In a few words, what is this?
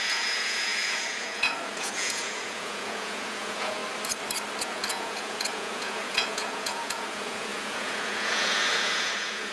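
plasma cutter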